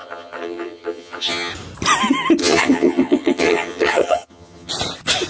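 Laughter: a loud run of quick pulsed laughs, about five a second, climbing in pitch at the end, after a stretch of softer voice sounds, then two short breathy bursts.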